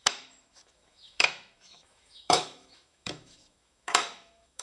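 Planed pine pieces and hand tools, including a hammer, being set down one at a time on a worktable: about six sharp wooden knocks and clacks roughly a second apart.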